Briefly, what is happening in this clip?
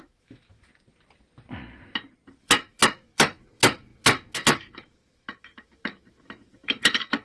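Hammer striking a metal bearing drift to drive a stuck ball bearing into a BSA Bantam D3's aluminium crankcase, each blow ringing.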